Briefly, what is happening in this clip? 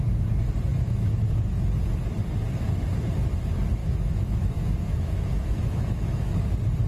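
Steady low rumble inside a moving car: engine and tyre noise from driving on a snow-covered highway.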